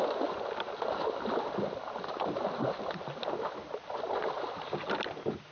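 Water splashing and sloshing beside a boat as a hooked channel catfish thrashes at the surface, with scattered clicks and knocks; it dies down about five seconds in.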